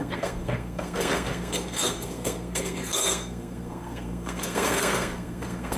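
Kitchenware being handled: scattered clinks and knocks of utensils and dishes, with the loudest clack about three seconds in.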